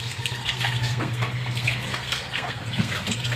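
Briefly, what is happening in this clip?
Running water, with a steady low hum underneath and a few small clicks.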